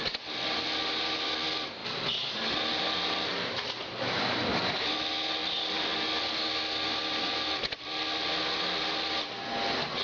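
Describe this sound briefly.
Flatbed interlock sewing machine running at high speed in long bursts.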